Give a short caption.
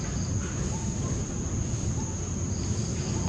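Steady high-pitched insect drone.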